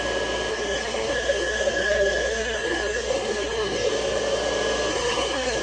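Handheld electric hot-air blower running steadily, blowing wet acrylic pour paint across the surface: a constant rush of air with a thin, steady high whine.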